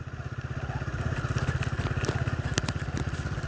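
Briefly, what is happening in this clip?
A motor vehicle's engine running steadily with a fast, even pulse, with scattered clicks over it.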